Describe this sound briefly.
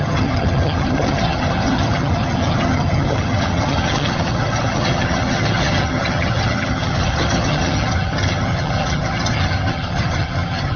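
DongFeng 244 mini tractor's diesel engine running steadily with a deep, even hum.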